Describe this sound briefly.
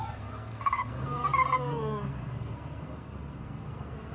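Mahindra Thar SUV engine revving up and down in two swells as it is spun in tight circles on paving, with brief shouts from onlookers.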